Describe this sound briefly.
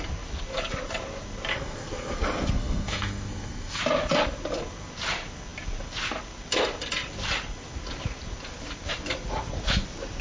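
Scattered clicks and knocks from lanterns being handled and passed between people, with brief quiet murmured voices in a room.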